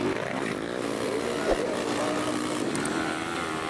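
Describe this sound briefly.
Several motocross dirt bike engines revving up and down as the bikes race round the track, their pitches rising and falling and overlapping.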